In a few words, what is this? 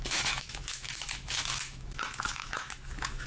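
plastic bag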